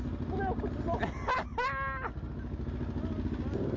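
KTM Duke 690 single-cylinder engine with an Akrapovic exhaust idling with an even, rapid pulsing; near the end it gets louder as the bike moves off.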